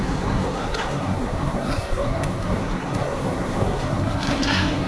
Voices, a plane and other noises in front of a mall at Kasinostrasse.